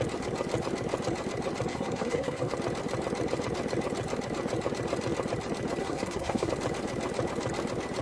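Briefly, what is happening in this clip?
Embroidery machine stitching out a design in a hoop, its needle running at a steady fast pace with a dense, even ticking.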